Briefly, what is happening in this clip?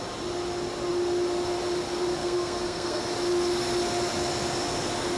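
Train locomotive standing at a station platform, a steady mechanical drone with a held humming tone that grows louder through the first two-thirds.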